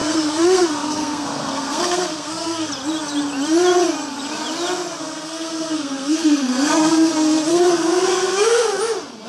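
Lumenier QAV-R racing quadcopter hovering low, its motors and DAL 5045 bullnose propellers giving a buzzing whine whose pitch wavers up and down as the throttle is corrected. The pitch climbs near the end, then drops away. The propellers make an odd droning that the pilot cannot place.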